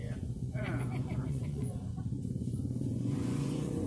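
An engine running steadily close by, a constant low hum, with brief voices about half a second in.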